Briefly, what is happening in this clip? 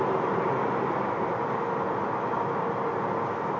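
Rubber-tyred VAL automatic metro train running at steady speed through a tunnel, heard from inside the car: an even rushing running noise with a faint steady hum under it.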